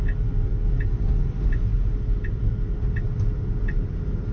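Steady low road and tyre rumble inside a Tesla's cabin, with the turn signal ticking evenly about once every 0.7 seconds as the car makes a right turn.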